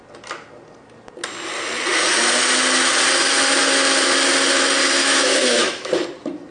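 Power drill driving a screw through a metal bracket into a molly bolt in drywall: the motor whirs up about one and a half seconds in, runs steadily for about four seconds and stops. A few light clicks come before and after.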